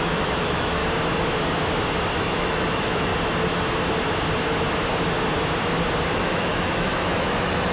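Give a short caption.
Small drone's electric motors and propellers buzzing steadily and loudly, their pitch wavering slightly as it flies, heard close up through the aircraft's own onboard camera microphone.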